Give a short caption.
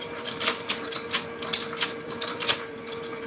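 Toy fishing game running: a steady motor hum under rapid, irregular plastic clicking from the turning fish pond.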